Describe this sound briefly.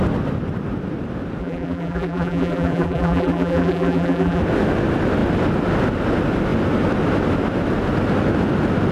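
Benelli motorcycle riding along an open road, its engine and tyre noise mixed with heavy wind rush on the microphone.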